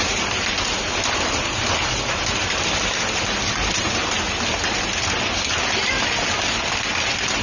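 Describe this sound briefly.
Hail falling and hitting the ground: a dense steady hiss of the storm with many sharp clicks of individual hailstones striking.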